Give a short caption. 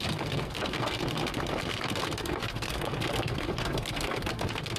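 Hail and heavy rain pelting a vehicle's roof and windshield, heard from inside: a dense, unbroken patter of countless small hits.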